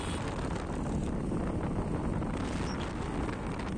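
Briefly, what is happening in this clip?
Motorcycle riding along a road, its engine running steadily under a constant rush of wind on the microphone.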